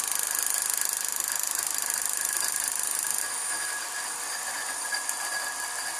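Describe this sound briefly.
High-voltage sparks from an EDIS4 ignition coil pack firing continuously across an adjustable test spark gap.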